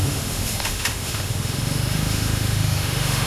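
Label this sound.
motorcycle engine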